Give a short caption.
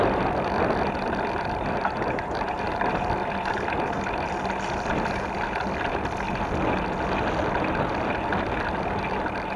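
Mountain bike riding along a paved road: a steady rush of wind noise on the action camera's microphone mixed with tyre and road noise and the odd click or rattle.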